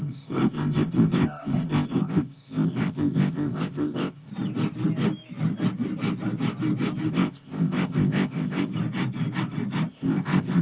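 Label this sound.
handsaw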